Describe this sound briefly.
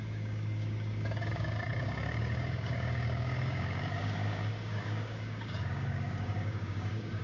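Diesel engines running steadily: a JCB backhoe loader working.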